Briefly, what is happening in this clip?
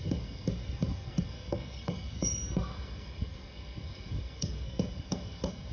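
Dry, unroasted multani mitti (fuller's earth) chunks being pounded and crushed with a metal pestle.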